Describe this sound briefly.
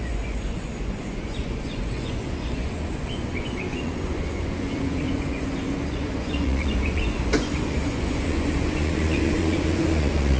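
Outdoor street ambience.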